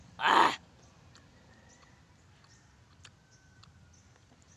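A short, loud breathy mouth sound, about half a second in, from a man eating sour green calamansi with chili, followed by quiet with a few faint ticks.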